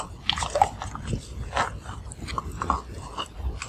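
Metal spoon scraping and scooping thick sour cream out of a plastic tub into a bowl: faint, irregular soft clicks and wet scrapes.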